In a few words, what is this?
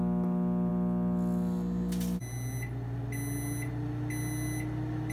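microwave oven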